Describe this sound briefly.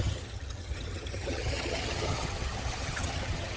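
Wind buffeting the microphone, with small waves washing up on a shell-and-pebble shore.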